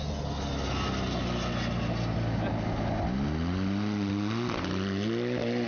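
Turbocharged Arctic Cat Z1 engine in a four-seat side-by-side sliding in circles on pavement. It holds a steady engine speed, then revs up and down unevenly for a couple of seconds with a pop or two, and drops off sharply about five and a half seconds in. The popping is probably from a low fuel level.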